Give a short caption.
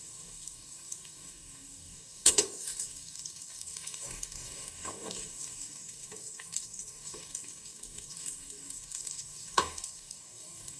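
Mutton pieces frying in hot fat in a pan, sizzling steadily.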